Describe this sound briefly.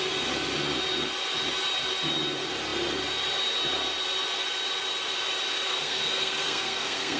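Hamilton Beach electric hand mixer running steadily, its beaters whipping instant coffee, sugar and hot water into a thick foam for whipped dalgona-style coffee.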